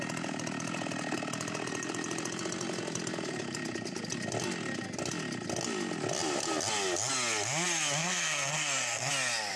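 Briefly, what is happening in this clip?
Stihl MS 066 two-stroke chainsaw (91 cc) running at full throttle in a cut.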